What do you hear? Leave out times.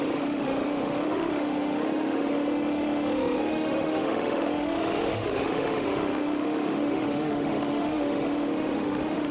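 Dirt bike engine running at low revs through a rough trail ride.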